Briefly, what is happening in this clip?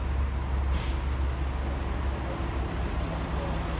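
Diesel railcar engine idling with a steady low rumble at the platform.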